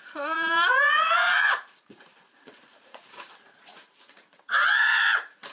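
A person's excited wordless squeals: a long one rising in pitch about half a second in, and a shorter, higher one about four and a half seconds in, with faint clicks and rustles between.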